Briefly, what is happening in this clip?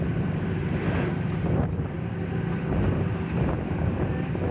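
Steady engine drone and road noise of a moving vehicle, heard from inside as it drives, with a steady low hum.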